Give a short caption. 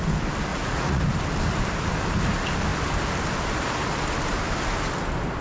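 Steady rain falling.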